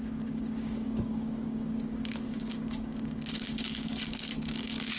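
Wrapper of a Panini Prizm cello pack of trading cards crinkling and tearing as it is ripped open by hand. It starts as scattered crackles about two seconds in and grows into dense crinkling over the last two seconds, over a steady low hum.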